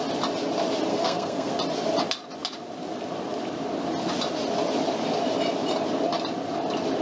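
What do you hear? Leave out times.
Steady rushing of a high-powered gas wok burner, with a metal ladle repeatedly scraping and clinking against the wok as shrimp are stir-fried.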